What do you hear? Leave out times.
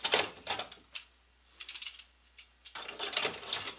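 Steel locking clamps of the vise-grip type clicking and clanking against each other and the tool rack as they are handled, hung up and taken down, in irregular spells of sharp clicks and rattles with short pauses between.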